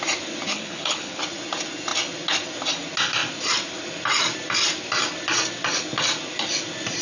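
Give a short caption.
Plastic spatula scraping ground spice paste off a stone mortar (cobek), in a long run of short, sharp scrapes and knocks.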